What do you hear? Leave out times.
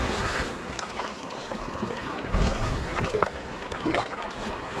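River water lapping and splashing close by, with many small clicks and ticks and a few low thumps from handling the rod and gear.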